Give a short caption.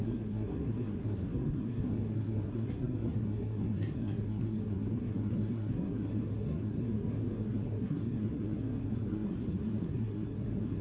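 Steady low cabin rumble with a constant hum inside a Boeing 767-300ER being pushed back from the gate.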